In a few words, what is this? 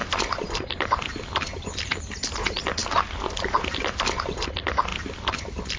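trowel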